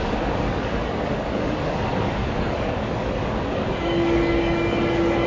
BG SaSc Distant Metro Station U8 Arrive Depart 3 Versions Underground U-Bahn Berlin Walla Far
Distant Metro Station U8 Arrive Depart 3 Versions Underground U-Bahn Berlin Walla Far